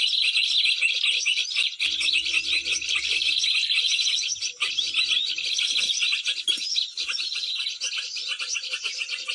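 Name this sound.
birds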